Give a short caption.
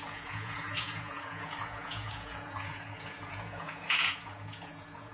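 An egg sizzling as it fries in hot oil in a non-stick pan: a steady hiss with scattered small pops and crackles.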